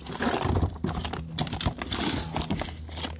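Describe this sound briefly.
Cardboard fireworks cake boxes being handled and moved.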